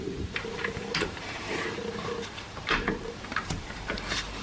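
Light metal clicks and taps from handling a Saab 9-5's handbrake shoes and their hardware by hand inside the rear disc's drum. There are a few sharp clicks, the loudest about three seconds in.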